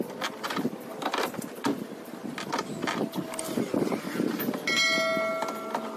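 Scattered sharp clicks and knocks as the old, hardened outer window weather strip on a Honda City door is worked and pried up by hand from the door's top edge. About five seconds in, a bell-like ringing tone with several pitches sounds for about a second, one note lingering a little longer.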